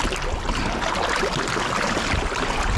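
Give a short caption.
Wind buffeting the microphone in uneven gusts, with scattered light clicks and crunches.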